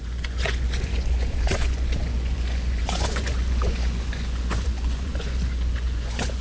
willow tree, Treptower park, Berlin, Germany - waves, wind through mourning willow tree
branches touching river Spree surface
Sonopoetic paths Berlin